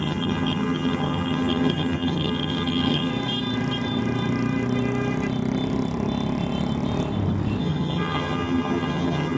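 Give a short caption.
Many motorcycle horns sounding at once, several steady horn tones held together, with a fast pulsing beep on top, over running motorcycle engines.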